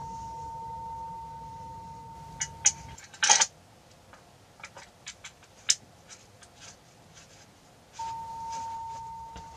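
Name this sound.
radio tone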